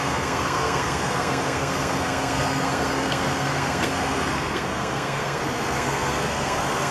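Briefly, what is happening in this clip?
Steady engine drone with a low hum underneath.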